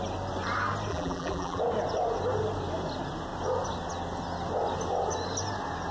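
Several faint, short animal calls, some coming in pairs, over outdoor background with faint high bird chirps.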